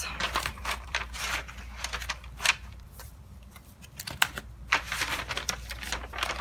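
Paper handling: rustling, crinkling and light clicks and taps as a B6 planner is opened, its pages are flipped and a sheet of vellum is moved over them.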